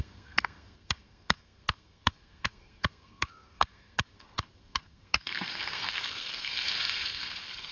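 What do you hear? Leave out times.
Garlic being pounded with a stone pestle in a small stone mortar.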